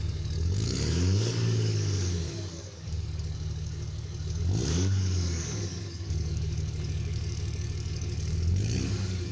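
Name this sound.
diesel engine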